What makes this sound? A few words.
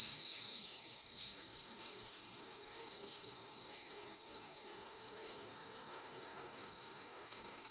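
insects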